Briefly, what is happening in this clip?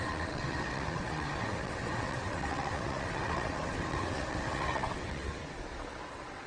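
Passenger train passing beneath.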